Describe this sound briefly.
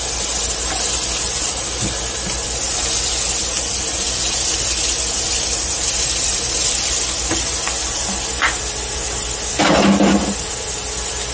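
Sliced carrots and onion sizzling as they stir-fry in a hot nonstick frying pan, moved about with a silicone spatula.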